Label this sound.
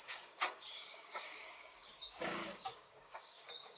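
finch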